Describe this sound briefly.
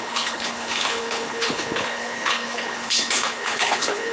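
Hard plastic drill carrying case being handled: scattered clicks and knocks.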